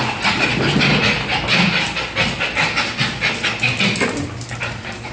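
Small dogs' claws clicking rapidly and irregularly on a tiled floor as excited pinschers scurry about.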